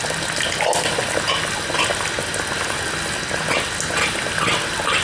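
Cooked brown beans and their liquid sliding out of a glass jar into a pot of simmering broth, with soft plops and splashes about 0.5, 3.5 and 4.5 seconds in over the broth's faint bubbling.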